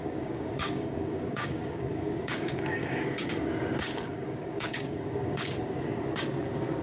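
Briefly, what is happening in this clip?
Electric angle grinder with an abrasive disc grinding a steel badik blade made from an old diesel-engine bearing, with a high grinding rasp.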